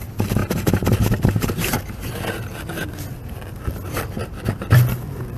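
Steel earth auger scraping and crunching through loose dirt as it is worked along a trench, densest in the first couple of seconds, with a single sharp knock about five seconds in.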